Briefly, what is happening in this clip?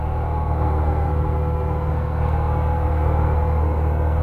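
1957 Cessna 180's six-cylinder Continental O-470 engine and propeller running steadily in flight, heard inside the cabin.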